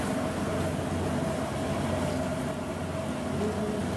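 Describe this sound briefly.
Potato vadas in gram-flour batter deep-frying in a wok of hot oil over a gas burner: a steady sizzle over a constant low machine hum with a faint steady tone in it.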